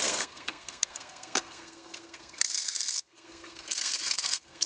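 MIG welder laying short tack welds on steel scrap parts: two bursts of arc crackle, each under a second, about two and a half and three and a half seconds in, with a low steady hum between them. A few sharp clicks of metal parts being handled come first.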